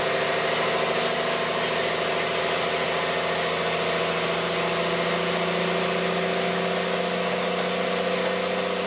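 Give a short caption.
Cummins diesel engine of a rollback truck pulling under load, heard inside the cab.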